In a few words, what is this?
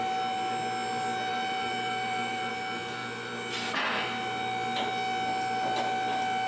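vehicle lift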